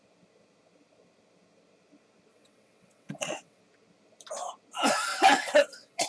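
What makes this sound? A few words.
cough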